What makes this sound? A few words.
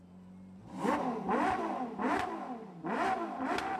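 car engine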